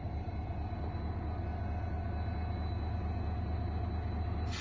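WDG4 diesel locomotive's EMD two-stroke V16 engine running steadily as it hauls a passenger train out along the platform, its low rumble growing slightly louder as it draws near. A sudden loud burst starts near the end.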